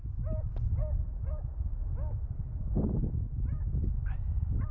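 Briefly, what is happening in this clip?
Beagles baying on a rabbit's trail.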